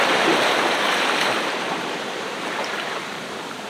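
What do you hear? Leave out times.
Ocean surf breaking on a beach.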